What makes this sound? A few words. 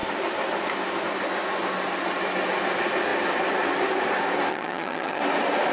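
engine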